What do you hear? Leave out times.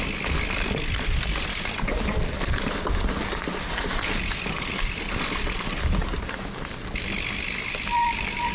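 Mountain bike being ridden along a dirt forest trail: tyres rolling over dirt and roots.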